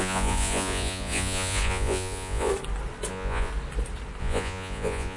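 Footsteps climbing concrete stairs: irregular sharp steps, two louder ones near the middle, over a steady low background rumble.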